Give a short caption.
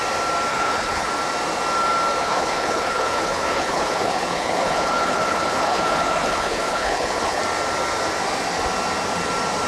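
Redroad 17 Lite cordless stick vacuum running steadily with a high whine as its motorised brush head is pushed over laminate flooring.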